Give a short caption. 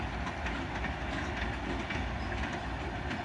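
Diesel locomotives 602, 4834 and B61 running coupled together as they move along the track, their engines giving a steady low rumble.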